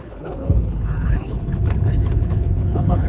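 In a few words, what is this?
vehicle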